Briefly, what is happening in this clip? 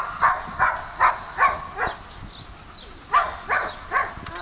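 Dogs barking in quick runs during rough play, in four bouts of several barks each.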